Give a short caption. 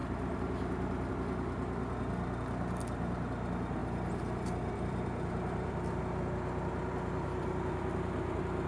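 Nissan 300ZX Twin Turbo's VG30DETT twin-turbo V6 idling steadily.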